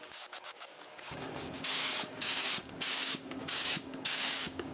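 Air-powered gravity-feed spray gun hissing in repeated bursts of about half a second, pass after pass, spraying sealer onto wooden lamp parts. There are a few short quick blips in the first second, and a steady low hum joins a little over a second in.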